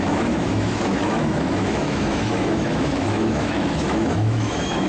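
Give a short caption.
Heavy diesel semi-truck engine running loud, its deep note swelling again and again as it is revved.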